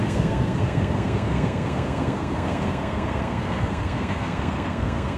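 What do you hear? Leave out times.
Diesel locomotive running as it pulls away down the line, a steady rumble and rail noise slowly fading as it recedes.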